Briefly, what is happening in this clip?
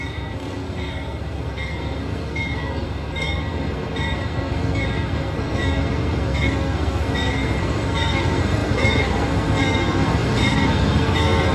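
Amtrak passenger train behind a GE P42 diesel locomotive approaching and running past, its rumble growing steadily louder.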